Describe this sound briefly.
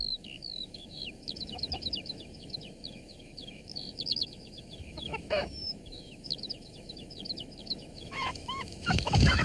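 Soundtrack birdsong: many small birds chirping with quick, high chirps, and a hen clucking.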